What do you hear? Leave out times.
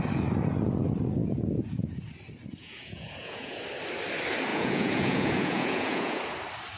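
Ocean surf breaking and washing up a sandy beach.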